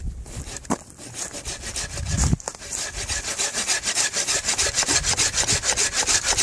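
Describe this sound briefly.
Hand saw cutting through a wooden branch.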